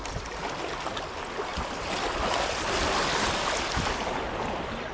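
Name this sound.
waves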